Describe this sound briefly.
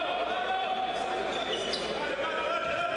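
Live indoor basketball game sound: a ball dribbled on a hardwood court, with short high squeaks and voices from players and crowd, echoing in a large gym.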